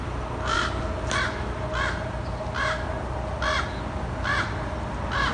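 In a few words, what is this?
bird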